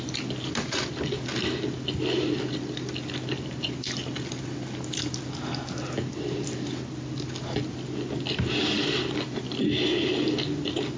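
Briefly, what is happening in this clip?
A person chewing a mouthful of homemade pizza on a flour-tortilla crust, close to the microphone: soft, scattered crunches and wet mouth clicks.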